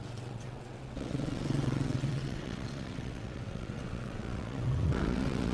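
Road traffic: motor vehicle engines running close by, one swelling up about half a second in and another, louder, coming in about four and a half seconds in.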